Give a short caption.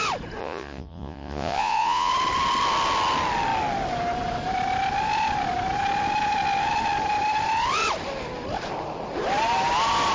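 FPV drone's electric motors whining from close by, the pitch rising and falling with the throttle.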